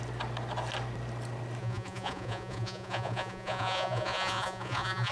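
Husky puppy nosing and licking a fortune cookie on a wooden floor: scattered small scrapes, scratches and clicks of the cookie against the boards, busier from about two and a half seconds in.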